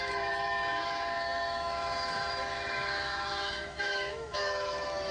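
Recording of a Leslie SL-4T locomotive air horn, played from a push-button exhibit display: a loud, steady chord of several notes sounding together. It breaks off briefly twice about three and a half seconds in, then sounds again.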